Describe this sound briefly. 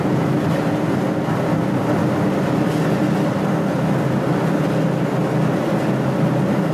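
Concrete vibrator paver running: a steady mechanical drone.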